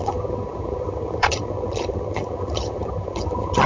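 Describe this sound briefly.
A few faint clicks.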